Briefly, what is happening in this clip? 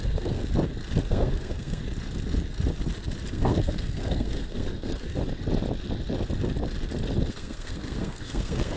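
A bicycle riding over a bumpy packed-snow road, heard from a handlebar-mounted camera.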